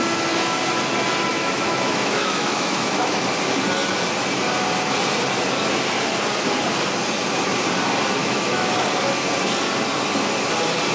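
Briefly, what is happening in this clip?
Steady machinery noise with a constant hiss from a running packaging line built around a Cerberus combination checkweigher and metal detector, with a few faint steady tones over it.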